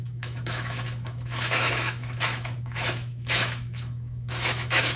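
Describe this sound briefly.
Spyderco Manix 2 Lightweight's Maxamet blade slicing through a sheet of paper in a sharpness test: about a dozen short rasping cuts in quick succession, over a steady low hum.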